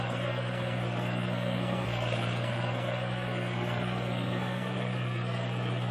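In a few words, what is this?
tractor engine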